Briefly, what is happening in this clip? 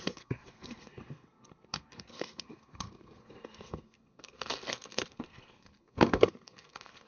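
Plastic shrink wrap being slit with a utility knife and pulled off a sealed trading-card box, crinkling and tearing in short bursts.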